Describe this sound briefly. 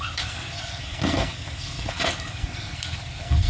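Steel knife blanks knocking together as they are handled at a workbench.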